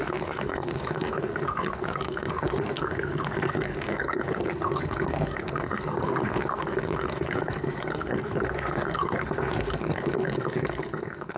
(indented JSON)
{
  "title": "Craighead Avenue Park, Glasgow, Glasgow City, UK - Hydrophone Recording of Molendinar Burn",
  "date": "2015-06-26 20:00:00",
  "description": "Underwater hydrophone recording of Molendinar Burn where it enters Craighead Avenue Park as a small waterfall.",
  "latitude": "55.88",
  "longitude": "-4.19",
  "altitude": "73",
  "timezone": "Europe/London"
}